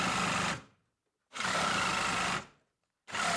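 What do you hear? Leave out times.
DeWalt DCS367 20V compact brushless reciprocating saw cutting through lumber. It cuts out and restarts, running in three spells with short silences between them.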